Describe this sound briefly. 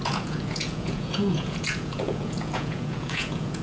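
Close-miked eating sounds from biting and sucking on a curry turkey wing bone.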